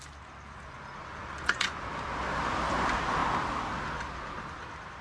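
A passing road vehicle: its tyre and engine noise swells to a peak about three seconds in, then fades away. Two sharp clicks come just under two seconds in.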